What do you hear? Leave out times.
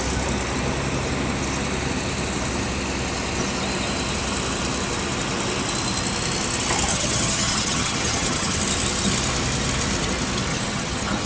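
An engine running steadily.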